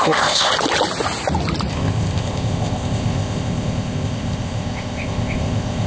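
Outdoor ambience: a few loud rustles and knocks in the first second and a half, then a faint steady low rumble under a thin, continuous high insect drone, with a few tiny chirps about five seconds in.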